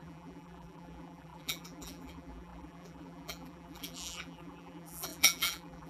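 Spoons and forks clinking and scraping against plates as food is scooped up: scattered sharp clinks, the loudest cluster about five seconds in.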